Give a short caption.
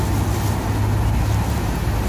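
Steady low background rumble.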